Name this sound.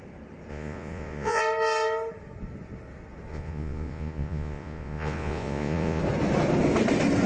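train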